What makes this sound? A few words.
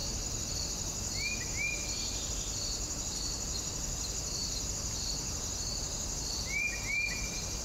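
crickets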